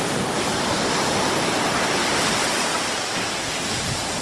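Ocean surf breaking and washing up a sandy beach: a steady, loud rush of water.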